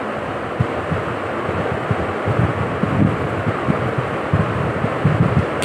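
Wind on the microphone: a steady hiss with irregular low thumps, and a short high hiss just before the end.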